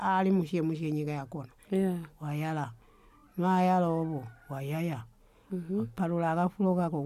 Chinonge, Binga, Zimbabwe - Banene, how did you used to weave those baskets...
Eunice asks her grandmother about how the BaTonga women used to weave the large, heavy-duty baskets. Banene describes how to prepare the Malala leaves (Palm leaves) for the weaving. These baskets are used by BaTonga women in the field work.